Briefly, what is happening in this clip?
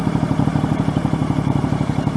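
2013 Triumph America cruiser's 865cc parallel-twin engine running steadily on the move, heard from a helmet-mounted microphone.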